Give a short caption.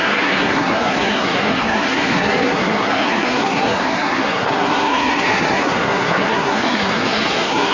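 Road traffic noise from cars passing on the adjacent street: a steady hiss of tyres and engines that swells and fades as vehicles go by.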